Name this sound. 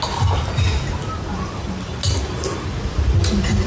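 spoon and bowl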